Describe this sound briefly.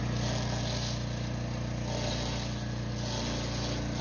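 The 20 hp Loncin petrol engine of a Bernards STG300 stump grinder, running just after its electric start.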